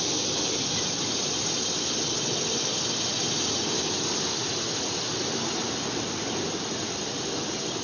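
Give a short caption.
Summer insect chorus: a steady high-pitched drone.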